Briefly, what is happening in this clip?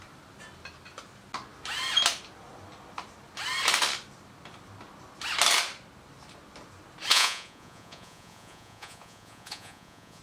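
Tools working on a Harley Shovelhead's open belt primary drive.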